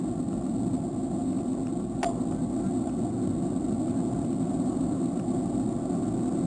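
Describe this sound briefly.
Steady rush of wind and road noise on a camera carried on a moving bicycle, with a few sharp clicks or knocks along the way.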